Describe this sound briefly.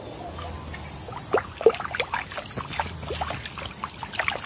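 Small, irregular splashes and trickles of shallow water as a lapwing wades and bathes.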